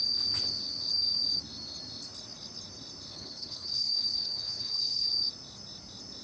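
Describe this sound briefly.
Crickets chirping.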